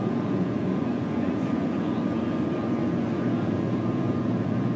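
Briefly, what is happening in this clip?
A 134-foot aluminum catamaran running at about 26 knots, heard from its open aft deck: the steady, loud drone of its Caterpillar C32 diesel engines, with a low hum, under the rush of the churning wake.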